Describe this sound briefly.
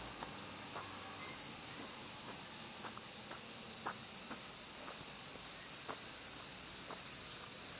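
Loud, steady high-pitched drone of cicadas in the trees.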